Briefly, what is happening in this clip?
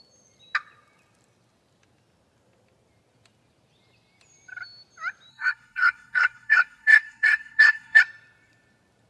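Wild turkey yelping.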